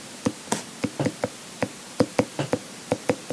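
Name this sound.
touchscreen tapping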